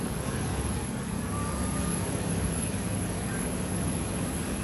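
Boat underway on open water: a steady, loud low engine drone mixed with the rush of water past the hull.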